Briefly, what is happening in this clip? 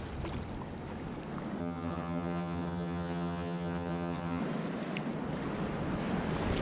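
Ocean water sloshing and surf breaking around a small board, with wind buffeting the microphone.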